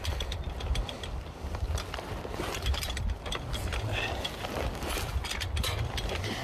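A low, fluctuating rumble of wind buffeting the microphone, broken by frequent sharp metallic clicks and clinks of climbing hardware against the steel tower during the descent.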